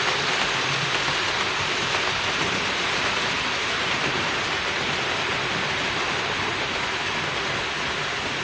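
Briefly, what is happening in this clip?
HO-scale model trains running on the track: a steady rushing rattle of wheels and motors that eases off gradually as the train runs away from the microphone.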